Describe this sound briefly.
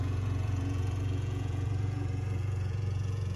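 Marina Systems Grinder Zero mulching lawn mower running steadily under its Honda GCVx 200 single-cylinder four-stroke engine while it mows wet grass. It holds an even, fixed engine speed throughout.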